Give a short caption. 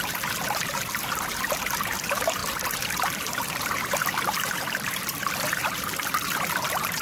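River water flowing over small stones and pebbles: a steady rush, flecked with many small splashes and trickles.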